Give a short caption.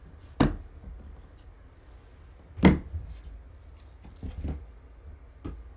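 Clicks and knocks of a clear plastic storage tote used as a steam box being handled: the humidifier lifted off its lid and the lid's latches and lid worked open.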